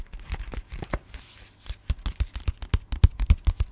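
Quick, irregular fingertip tapping and handling noises right at the microphone, each tap with a low thud, coming faster and louder in the second half.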